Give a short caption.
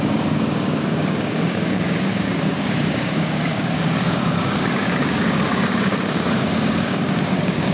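A procession of cruiser and touring motorcycles and trikes riding past at low speed, a steady, loud rumble of many engines at once.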